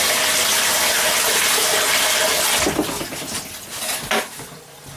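Water running steadily, like a tap, for about three seconds, then stopping, followed by a few light knocks, one sharp one about four seconds in.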